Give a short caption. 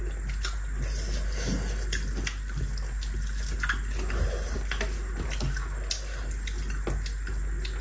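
Close-miked eating: irregular wet clicks and smacks of chewing, with fingers mixing rice and curry on the plates.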